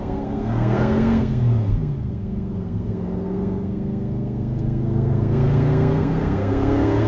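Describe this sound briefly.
Aston Martin Vantage GT4's V8 race engine heard from inside the cabin.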